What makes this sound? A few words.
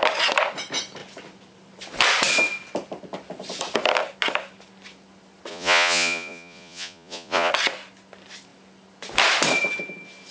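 hockey slap shot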